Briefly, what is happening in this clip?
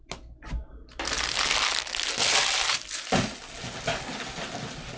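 Trading card packaging being torn and crinkled by hand.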